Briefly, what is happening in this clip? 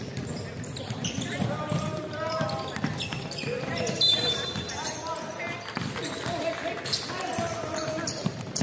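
Basketball being dribbled and bouncing on a hardwood gym floor during play, with players' voices calling out in an echoing sports hall.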